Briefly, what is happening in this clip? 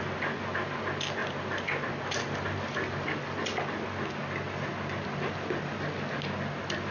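Newborn husky puppy suckling at its mother's teat: irregular small wet clicks and smacks, over a steady low hum.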